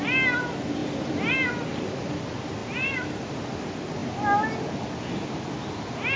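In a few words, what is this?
cat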